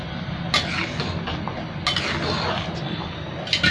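Metal spatula stirring cooked moong dal in an aluminium pan, with a few scattered clinks and scrapes of metal on the pan over a steady low hum.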